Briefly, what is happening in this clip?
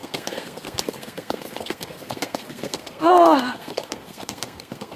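Hooves of a ridden pony clattering steadily and quickly on a loose gravel track.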